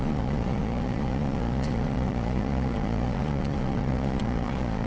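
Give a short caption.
A steady low electrical-sounding hum made of several even tones. Over it come a few light clicks and ticks as the wires are bent and hooked onto a light switch's terminal screws.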